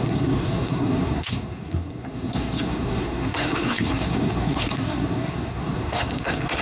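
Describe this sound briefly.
Small dog pawing and splashing about in shallow water in a plastic kiddie pool.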